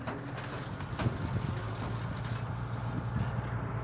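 Crane truck's engine running steadily under a broad road-and-air noise, with a few short knocks and rattles of gear in the open truck bed.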